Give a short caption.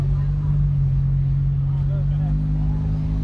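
Sports car engines running at low revs as the cars roll slowly past.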